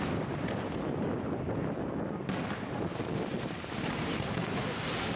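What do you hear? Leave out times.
Aerial fireworks shells bursting in a rapid, continuous barrage: many sharp bangs close together, overlapping with no real pause.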